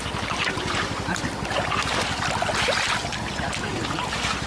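Wet mud squelching and sloshing as people wade through it and dig into it with their hands, with scattered short splashes over a steady low hum.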